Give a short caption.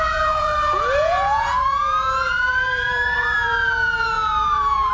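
Several emergency-vehicle sirens sounding at once: overlapping slow wails rise and fall.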